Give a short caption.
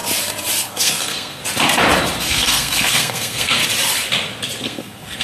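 Paintbrush rubbing back and forth along a steel channel as enamel paint is spread: a run of short scratchy strokes.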